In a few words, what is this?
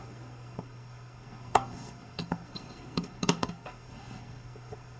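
hobby tools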